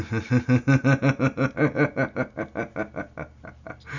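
A man laughing: a long run of quick, even chuckles, about six a second, trailing off near the end.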